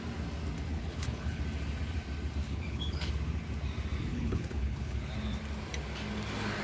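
Rumbling and a few sharp clicks from a smartphone being handled and turned over, fingers rubbing and tapping near its microphone, inside a car cabin.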